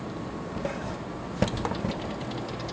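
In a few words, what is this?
cabinet door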